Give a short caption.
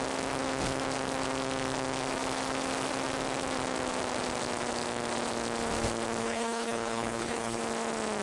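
Model airplane's motor and propeller running at steady throttle over a strong rush of air.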